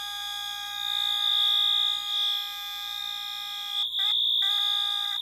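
ADT-branded Vibratone 450D electric fire alarm horn sounding a loud, steady, buzzy tone. About three and a half seconds in it stumbles and its pitch wavers before it steadies again, the finicky behaviour the owner calls trouble with the horn, and then it cuts off suddenly.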